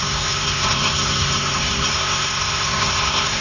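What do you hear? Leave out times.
Small handheld rotary tool running with a steady high whine, its bit grinding the chrome coating off a notch in a metal lens bayonet mount.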